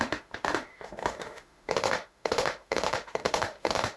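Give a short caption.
Long fingernails scratching and tapping on a cardboard box held close to the microphone, in short, crisp strokes.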